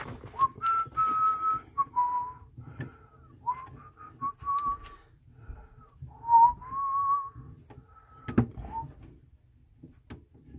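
A person whistling a slow tune of held, sliding notes, with a few clicks and knocks as a braided supply line is threaded onto the sink's shut-off valve; one sharp knock comes about three-quarters of the way through.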